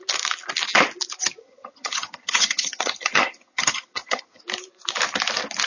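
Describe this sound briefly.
Foil trading-card packs crinkling and rustling as they are handled, pulled out of a box and laid down, in an irregular run of short crackles.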